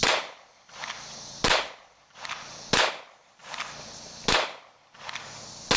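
Five pistol shots from a Springfield XDM 5.25 in .40 caliber, fired one at a time about one and a half seconds apart, each followed by a fainter crack.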